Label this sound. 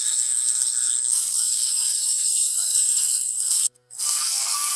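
angle grinder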